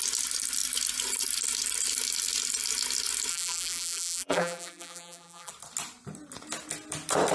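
Water running from a bathroom sink faucet in a thin stream, splashing into the basin, cutting off abruptly about four seconds in. After that come scattered light clicks and taps, with a few brief louder sounds near the end.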